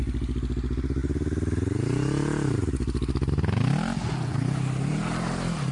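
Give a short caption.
Kawasaki ER6 650cc parallel-twin engine swapped into a Lucky Star quad.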